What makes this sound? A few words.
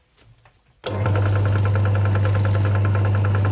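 drill press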